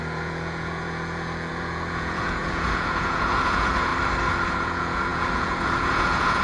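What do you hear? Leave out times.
Can-Am Outlander Max ATV engine pulling away.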